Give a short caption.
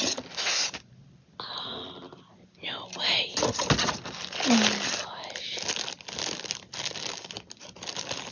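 A small cardboard product box being opened and its paper and plastic packaging handled, heard as irregular tearing, rustling and crinkling noises.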